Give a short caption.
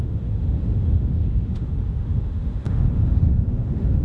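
Thunderstorm wind buffeting the microphone in a steady low rumble.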